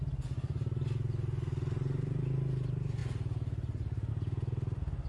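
Yamaha Sniper MX 135's single-cylinder four-stroke engine running at low speed, heard from the rider's own camera, with the revs dropping as the bike slows to a stop about four and a half seconds in.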